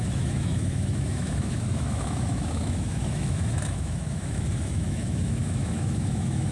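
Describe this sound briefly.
A column of touring motorcycles riding slowly past, their engines running together as a loud, steady low drone.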